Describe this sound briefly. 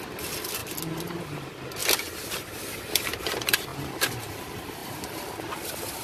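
Plastic takeout bag rustling and crinkling as it is opened and handled.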